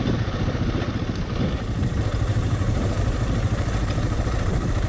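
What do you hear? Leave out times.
Motorcycle engine running while riding along a rutted, muddy dirt road, under a steady low rumble with occasional knocks from the bumps.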